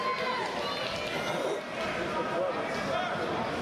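Crowd of spectators, many voices shouting and talking over one another at a steady, fairly loud level.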